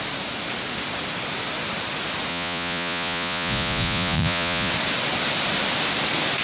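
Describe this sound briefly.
Heavy thunderstorm rain pouring steadily onto a gravel driveway and trees, an even hiss.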